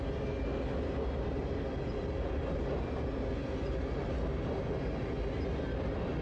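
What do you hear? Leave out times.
Freight train of covered hopper cars rolling steadily across a steel girder bridge. The wheels and cars on the rail and bridge deck make a continuous, even noise.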